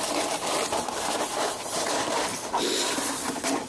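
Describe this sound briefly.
Boston Terrier puppy biting and pawing at a large roll of brown paper.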